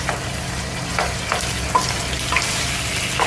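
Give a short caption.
Wooden spatula stirring and scraping chicken pieces around a nonstick wok in a thick reduced adobo sauce, with sharp clicks now and then as it knocks the pan. A light sizzle of frying runs underneath, over a steady low hum.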